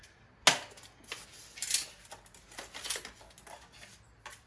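Gloved hands pulling foam wrap and plastic straps off a boxed folding electric bike: short bouts of crinkling and rustling packaging, with a sharp click near the start.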